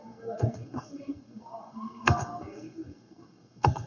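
Three faint computer mouse clicks about a second and a half apart, over near silence.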